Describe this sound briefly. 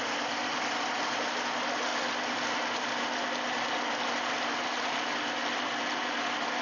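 A boat's motor running steadily while cruising, with water rushing and splashing along the hull.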